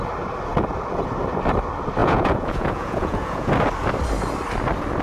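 Passenger train running along the track heard from an open window or door, with wind buffeting the microphone in uneven gusts.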